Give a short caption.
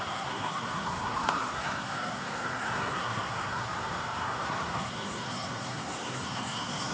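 A faint emergency-vehicle siren wailing.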